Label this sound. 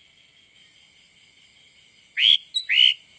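bulbul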